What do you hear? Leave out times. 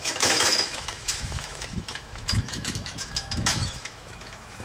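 Handling noise and footsteps of someone walking with a hand-held camera.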